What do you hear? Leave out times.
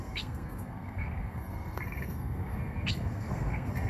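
Young turkeys (poults) peeping.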